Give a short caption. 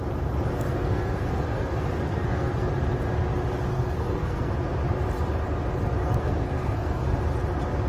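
Steady drone of a semi truck's diesel engine and tyre noise, heard from inside the cab while driving on the highway.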